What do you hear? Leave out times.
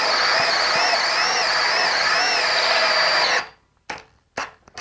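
Ryobi HP cordless hammer drill in drill mode running steadily under load as a 2½-inch bimetal hole saw cuts into a wooden board, its motor whine wavering in pitch.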